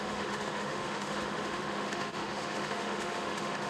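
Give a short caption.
Vegetable stew boiling and bubbling in a pan on an induction cooktop, over the cooktop's steady hum.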